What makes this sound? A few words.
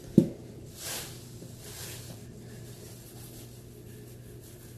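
salt pouring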